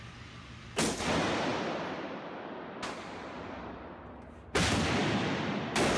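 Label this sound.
rifle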